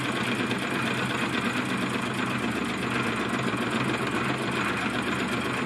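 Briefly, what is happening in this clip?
Small plastic toy steam engine with two oscillating cylinders in a V, running fast under steam with a steady, rapid clatter.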